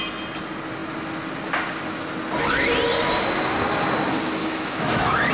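Factory-floor machinery running, a steady hum with a couple of sharp knocks. About two and a half seconds in, a machine's motor spins up with a rising whine that levels off into a high steady whine, and another rising whine starts near the end.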